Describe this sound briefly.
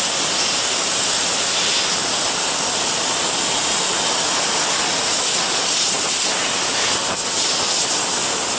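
Steady hiss of a 3000 psi pressure-washer jet spraying a plastic chair, swelling briefly a few times as the stream moves over the surface. It is heard thinly through a camcorder microphone that has cut out, so the washer's engine does not come through.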